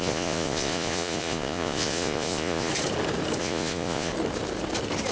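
Rally car engine running hard on a snowy gravel stage, heard from inside the cabin, its note rising and falling with steady road and wind noise. Scattered sharp clicks and knocks from the car over the rough surface.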